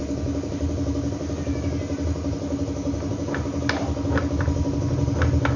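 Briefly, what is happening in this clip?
Steady mechanical hum of a motor running.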